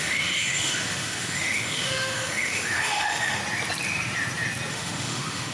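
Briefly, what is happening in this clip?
Baby monkey crying in short high squeaks that bend up and down, again and again.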